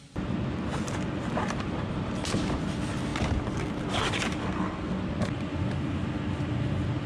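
A steady mechanical hum starts suddenly about half a second in, with scattered knocks and rustling from a cardboard box being rummaged through by hand.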